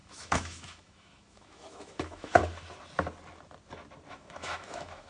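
Cardboard box handled on a table: several sharp knocks and taps, the loudest about half a second in, with light rustling of the cardboard.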